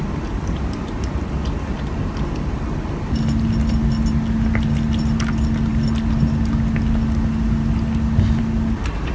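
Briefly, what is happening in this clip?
A cat crunching dry kibble from a ceramic bowl.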